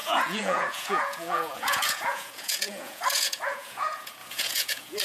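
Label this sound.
dog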